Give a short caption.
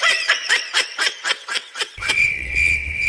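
A person's high-pitched giggling laughter in quick bursts.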